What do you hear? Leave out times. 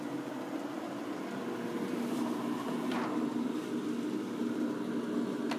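American Pacemaker engine lathe running steadily under power, its geared headstock and lead screw turning with the carriage set to feed for a coarse thread.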